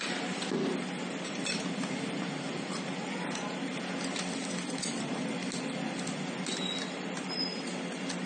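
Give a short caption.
Irregular metallic clicks and clinks of an electric iron's small metal parts, its terminal plate, nuts and pliers, being handled and set down on a hard tabletop.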